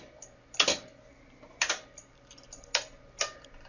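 A few sharp, quiet clicks from computer input, some in close pairs, spaced roughly a second apart, as the 3D view is clicked and navigated.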